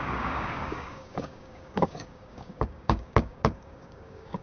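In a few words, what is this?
door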